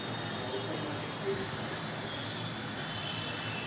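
Coloured pencil scratching on paper as squares of a printed grid are filled in, a soft, even scribbling.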